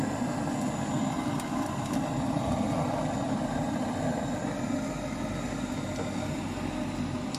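Handheld butane gas torch burning with a steady roar as its flame is held on a glue patch on a refrigerator evaporator plate to burn it off.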